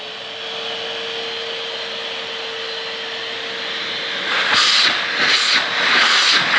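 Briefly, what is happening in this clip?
Numatic Henry Micro HVR200M vacuum cleaner switched on: its motor spins up quickly to a steady whine and runs.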